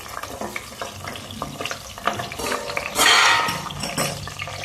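Whole spices pre-soaked in water sputtering and sizzling in hot oil in a steel pot, with a louder burst of hissing about three seconds in.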